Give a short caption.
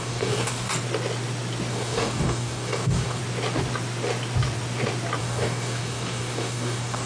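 A person chewing a Drumstick ice cream cone: scattered small crunches and mouth clicks from the wafer cone.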